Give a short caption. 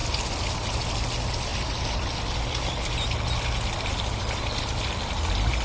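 Water trickling and flowing steadily over stones.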